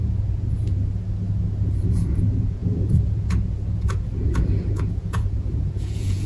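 Rubber stamp with a wooden knob handle tapped on an ink pad to ink it: a soft thump, then five light taps about half a second apart, with a short rustle near the end.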